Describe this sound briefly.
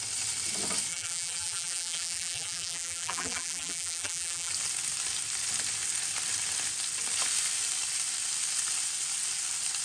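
Salmon pieces and mushrooms sizzling steadily in hot oil in a nonstick frying pan, with a few light clicks.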